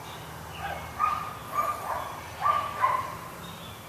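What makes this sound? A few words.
dog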